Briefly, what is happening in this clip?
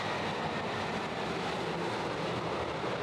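Turbofan jet engines of Airbus A320 airliners running loud and steady as the planes roll along the runway.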